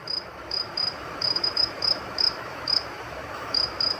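Insect chirping: short high chirps, about three a second and unevenly spaced, with a brief gap near the middle, over a faint steady hiss.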